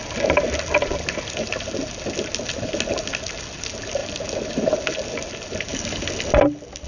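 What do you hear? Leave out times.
Muffled underwater hiss picked up by a GoPro in its waterproof housing on the seabed, broken by a few sharp knocks.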